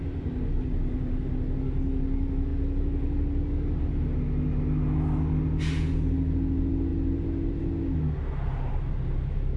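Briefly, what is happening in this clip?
Diesel bus engine and driveline heard from inside the passenger saloon, pulling up through the gears.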